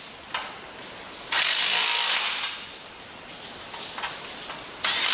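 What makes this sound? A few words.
power ratchet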